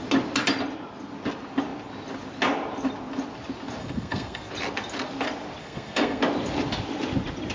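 Metal clicks and taps of a screwdriver and the sheet-metal service panel being handled and screwed back onto an air conditioner's outdoor condenser unit, over a steady low hum. The sharpest clicks come in clusters near the start and about a third and three-quarters of the way through.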